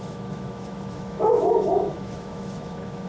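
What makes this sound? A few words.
dog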